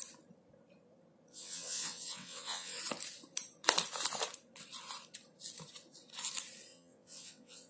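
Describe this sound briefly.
Woven plastic sack rustling and crinkling in irregular bursts as it is handled and stitched, with yarn drawn through the plastic weave.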